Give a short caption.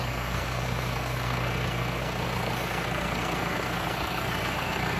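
Escorts Digmax II backhoe loader's diesel engine running steadily as the machine moves about.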